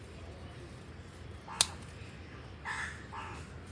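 One sharp snip of scissors cutting through a tulsi stem, a little under two seconds in. About a second later come two short, harsh calls close together.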